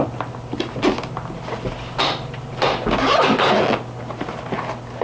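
Zipper on a soft fabric carrying case being pulled open, a rapid scratchy run a little past halfway, among knocks and rustles as the case is handled.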